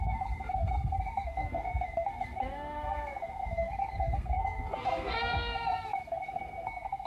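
Sheep bleating twice: a lower call about three seconds in, then a higher, longer call about five seconds in, over a low rumble.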